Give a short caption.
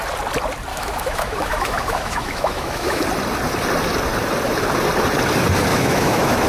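Sea waves breaking and washing up a beach.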